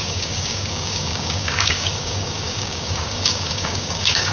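Green asparagus pieces sizzling in butter in a frying pan: a steady hiss, with a few short taps near the middle and towards the end.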